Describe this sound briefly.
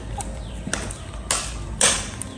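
Scissors snipping through noodles and greens over a plate: about eight sharp clicks, scattered unevenly.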